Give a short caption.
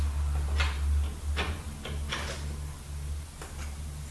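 Scattered light metallic clicks and scrapes as the low-reverse snap ring and rear planetary are worked out of a GM THM-125C automatic transmission, over a steady low hum.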